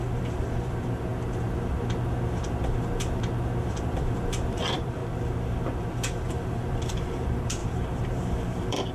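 Steady low hum, with scattered light clicks and taps as a nylon partial denture and stone dental model are handled.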